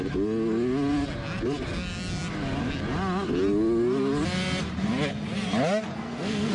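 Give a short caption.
Small two-stroke youth motocross bike engine ridden on a dirt track. The pitch climbs and drops again and again as the throttle is opened and closed.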